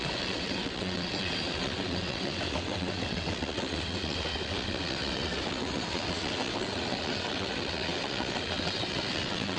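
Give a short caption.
Covered hopper cars of a freight train rolling steadily past at close range, steel wheels running and clicking over the rail joints.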